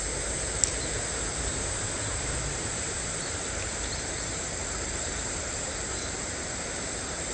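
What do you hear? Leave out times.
A shallow stream running over rocks, with wind rumbling on the microphone.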